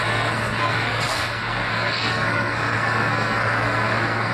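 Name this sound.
subway doors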